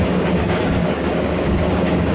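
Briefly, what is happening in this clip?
Steady engine hum and road noise heard from inside the cabin of a moving passenger bus.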